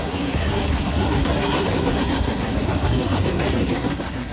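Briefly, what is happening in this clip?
Freight train of open-top hopper cars rolling past, its steel wheels rumbling and clacking over the rail joints.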